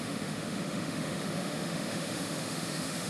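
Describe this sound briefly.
John Deere 9600 Maximizer combine harvesting wheat with a stripper header: its 7.6-litre diesel engine and threshing machinery running with a steady, loud mechanical drone and a faint steady whine.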